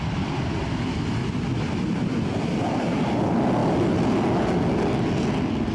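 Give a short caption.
F/A-18 Hornet's twin jet engines at takeoff power as the fighter rolls and climbs away.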